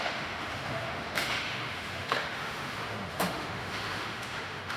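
Sharp cracks of hockey sticks and the puck striking during play: one loud crack at the start, then three more over the next three and a half seconds, about a second apart.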